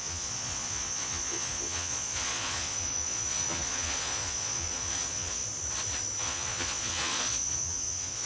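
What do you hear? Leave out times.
Dry grass-leaf thatch rustling in swells as handfuls of iluk leaves are pushed and tucked into a hut roof. Under it, a steady high-pitched insect drone.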